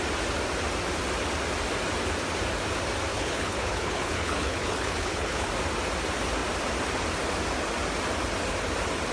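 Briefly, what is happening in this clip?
Steady, loud rush of wind and engine noise inside a transport aircraft's cargo hold in flight, with the rear ramp open to the air.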